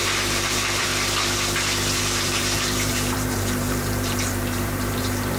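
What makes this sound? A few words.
washing machine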